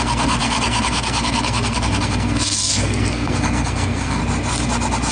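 Wax crayon scribbling on paper in quick back-and-forth strokes as a wedge is coloured in, faint and scratchy, with one louder scrape about two and a half seconds in.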